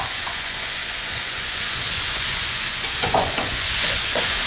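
Pre-cooked rice, diced pumpkin and gorgonzola sizzling steadily in a hot frying pan on a gas burner. There is a light tap just after the start, and from about two and a half seconds in, scattered knocks and scrapes as the rice is stirred in the pan.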